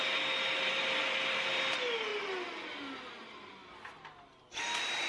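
Two cordless vacuum cleaners run one after the other. A Black & Decker handheld vacuum's motor spins up with a whine, runs for about two and a half seconds and winds down in falling pitch. Then a Dyson V7 Motorhead+ stick vacuum starts abruptly near the end and runs with a steady high whine.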